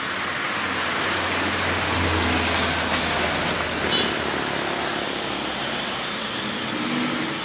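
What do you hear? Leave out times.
Car engines running at a drag race, with a steady low hum and passing engine noise.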